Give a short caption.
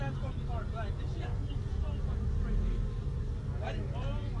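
A car engine idling steadily, with indistinct voices of people talking around it.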